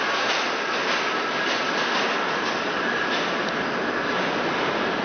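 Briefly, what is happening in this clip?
Westinghouse R68 subway train pulling out of the station into the tunnel, its traction motors howling with a steady high whine over the loud, even roar of the wheels on the rails.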